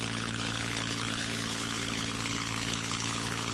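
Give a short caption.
Massey Ferguson 9500 tractor's diesel engine running hard and steady under heavy load while pulling two 8x8 harrows through the soil.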